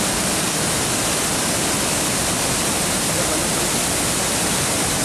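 Large waterfall falling into its plunge pool, heard up close: a loud, steady, unbroken rush of water.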